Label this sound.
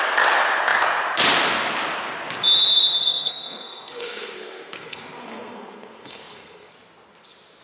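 clapping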